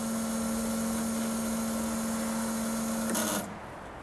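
Honda S2000 fuel injectors running on an injector test bench during a flow test, spraying test fluid into graduated measuring cylinders with a steady buzzing hum and hiss. The machine cuts off about three and a half seconds in.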